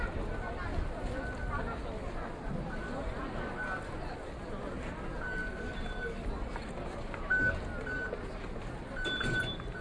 From the square go into the department store, Via bus transit center into MRT stations, The crowd, Binaural recordings, Sony PCM D50 + Soundman OKM II